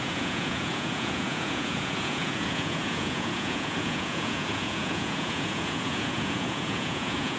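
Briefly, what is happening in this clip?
Steady rush of river water tumbling over boulders into a rocky pool.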